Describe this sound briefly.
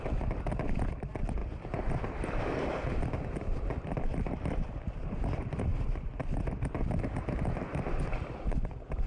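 Wind buffeting the microphone.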